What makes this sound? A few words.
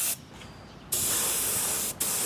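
spray gun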